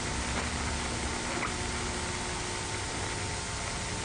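Oxy-acetylene torch flame hissing steadily while fuse-welding the thin edges of two steel disc blades, with one faint tick about one and a half seconds in.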